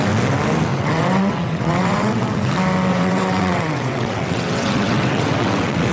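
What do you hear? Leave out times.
Several demolition derby mini cars' engines revving hard again and again at once, their pitches rising and falling and overlapping, with a few sharp knocks of metal hitting.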